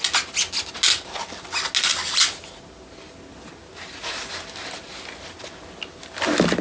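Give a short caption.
Plastic and foam packing wrap crinkling and rustling as it is handled and pulled off a sewing machine.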